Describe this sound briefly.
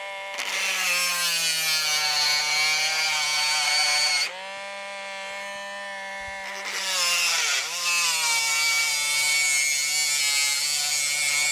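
Handheld rotary tool with a chainsaw-sharpening guide, its small burr grinding the cutters of a chainsaw chain.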